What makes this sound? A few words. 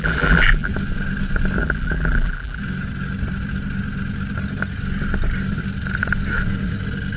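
car engine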